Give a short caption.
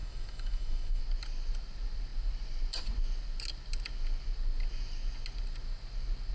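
Scattered light clicks and metal taps at irregular intervals as a hand handles a galvanized steel chimney roof-support plate and pipe fittings, over a low steady rumble.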